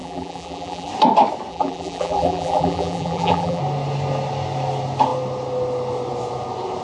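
A compartment door's lever handle and latch click open with a sharp knock about a second in. From about two and a half seconds in, a steady low hum of the Saphir Odoriko (E261 series) train rolls slowly along the platform, with a faint tone drifting slightly downward.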